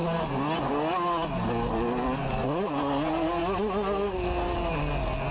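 125cc two-stroke motocross bike engine revving hard, its pitch rising and falling with the throttle, with a sharp drop and quick climb about two and a half seconds in. It is heard from a camera mounted on the bike itself.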